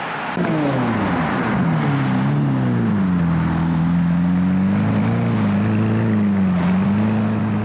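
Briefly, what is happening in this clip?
Sports car engines running as cars roll in at low speed.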